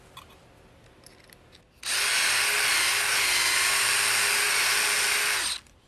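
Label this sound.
power drill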